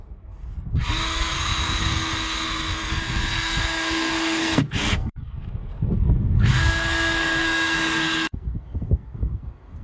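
Cordless drill driving screws into wooden chair slats. The motor runs at a steady pitch for about four seconds starting half a second in, blips briefly, then runs again for about two seconds, with a few handling knocks between the runs.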